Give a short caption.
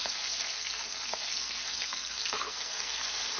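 Sliced onions sizzling steadily in hot oil in a wide metal pot while a metal spoon stirs them, with a few sharp clicks of the spoon against the pan. The onions have just gone into the oil to brown.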